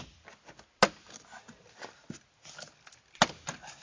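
Plastic retaining clips of a Subaru Outback door trim panel popping loose as the panel is pried off the door: three sharp snaps, the loudest about a second in, with smaller clicks and rustling of the panel between them.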